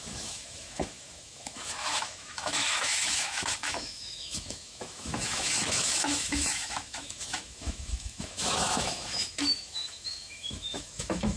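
Rustling and swishing of handling work, several bouts about a second long, with scattered light knocks and clicks; a few faint high chirps partway through.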